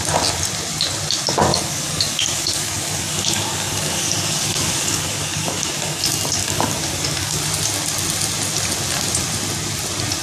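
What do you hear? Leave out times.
Gram-flour (besan) pakora batter deep-frying in hot oil in a wok.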